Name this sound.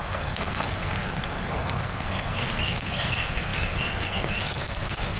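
air gun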